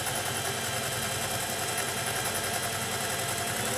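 Vintage Singer 401A Slant-O-Matic sewing machine running steadily at speed, its motor and needle mechanism stitching an arrowhead cam pattern.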